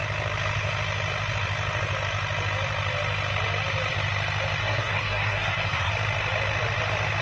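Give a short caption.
Diesel tractor engine running steadily under load while it pulls a disc harrow through ploughed soil, a low even drone.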